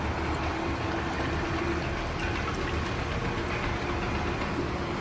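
Steady mechanical hum of a running motor: a constant low drone with a steady mid-pitched tone over it.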